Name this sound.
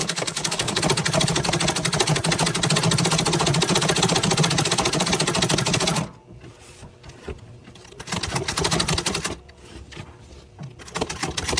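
sewing machine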